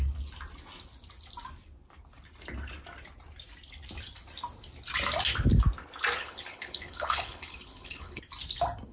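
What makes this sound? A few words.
water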